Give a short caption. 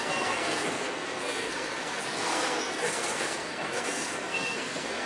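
Coal train of aluminum coal gondolas rolling past close by: a steady rumble of steel wheels on rail, with clickety-clack as the trucks cross the rail joints and short, scattered wheel squeals.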